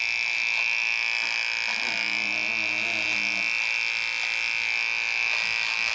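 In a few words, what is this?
pet trimmer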